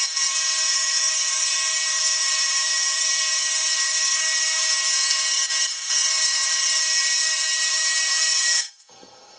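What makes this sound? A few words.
air compressor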